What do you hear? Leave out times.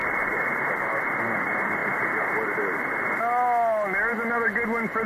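Shortwave receiver audio from the 160-metre amateur band in lower sideband: steady static hiss cut off above the voice range, with weak voices of ham operators faintly heard under the noise.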